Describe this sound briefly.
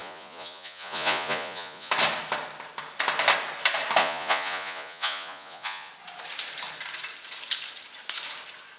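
Parts of a dismantled fluorescent light fixture being handled on its sheet-metal housing: the metal lampholder rail and fittings clatter and knock.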